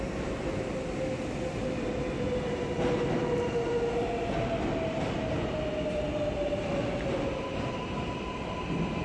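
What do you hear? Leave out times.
Subway train pulling into the station: a steady rumble of wheels on rails with a whine that slides slowly down in pitch as it slows.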